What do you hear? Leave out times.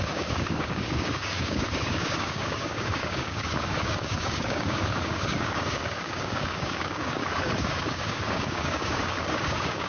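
Steady wind and water noise aboard a moving boat: wind buffeting the microphone and water washing past the hull, over the low rumble of the boat's engine.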